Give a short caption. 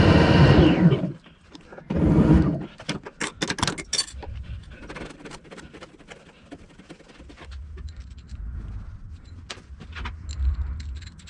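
A metalworking lathe running steadily.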